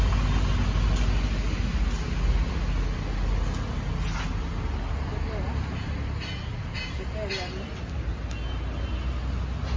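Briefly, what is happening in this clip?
Low rumble of passing motor vehicles, with a person's voice at times.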